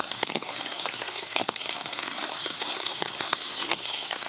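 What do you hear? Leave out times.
Heavy rain falling on forest foliage: a steady hiss with many single drops striking as sharp taps, irregularly spaced.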